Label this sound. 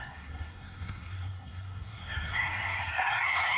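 rooster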